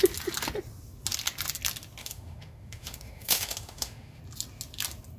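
Foil wrapper of a Magic: The Gathering booster pack crinkling in several short bursts as fingers pick and pull at it, trying to tear it open.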